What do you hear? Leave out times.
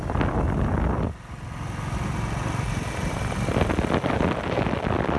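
Royal Enfield Thunderbird 350's single-cylinder engine running at cruising speed, heavily mixed with wind buffeting the microphone.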